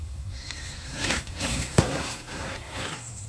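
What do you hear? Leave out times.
Footsteps on snow and ice.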